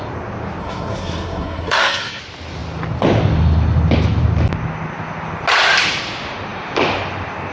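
Softball bat striking a softball off a batting tee: two sharp cracks about four seconds apart, the second the louder, with fainter knocks in between and near the end. A low hum runs for a second or so in the middle.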